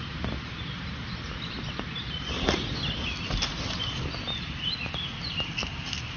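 Small birds chirping and twittering, with scattered clicks and crackles of dry leaf litter and twigs being disturbed, the loudest about two and a half seconds in, over a steady low rumble.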